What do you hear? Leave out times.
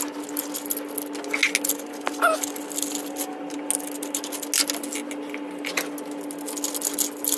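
Scattered sharp metal clicks and light rattling from hands handling the timing chain and sprockets of a torn-down Polaris Sportsman ATV engine, over a steady low hum.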